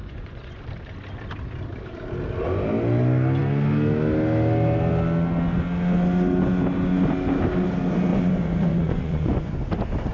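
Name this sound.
outboard motor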